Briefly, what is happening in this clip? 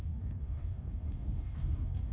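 Car driving on a brick-paved street, heard from inside the cabin: a steady low rumble of tyres and engine, with a few faint clicks.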